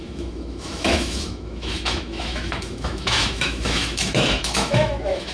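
Kitchen clatter of pots and dishes being handled: a series of separate clanks and knocks, the loudest about four seconds in, as dog food is got ready.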